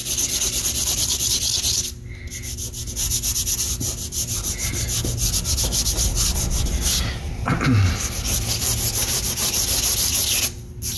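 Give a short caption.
Vine charcoal rubbing and scratching across drawing paper in rapid back-and-forth shading strokes, with short pauses.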